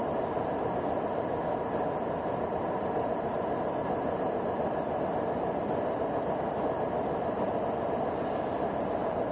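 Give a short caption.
Steady, loud factory machinery noise: electric motors running with a constant whine over a mechanical clatter, from concrete pole production machinery such as the concrete feeding hopper.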